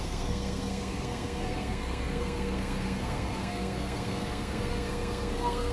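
West Midlands Railway Class 172 Turbostar diesel multiple unit standing at the platform with its diesel engines idling: a steady hum with a held tone.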